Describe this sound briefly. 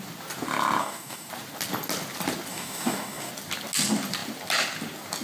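Horse loping on arena dirt: faint irregular hoofbeats with a few sharp knocks.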